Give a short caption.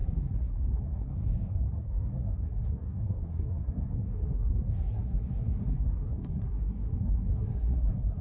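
Steady low rumble of a car driving along a street, heard from inside the cabin: engine and tyre noise.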